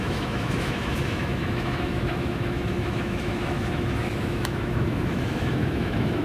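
Steady low rumble with a constant droning hum of waterside machinery or a passing vessel's engine, with a few small clicks.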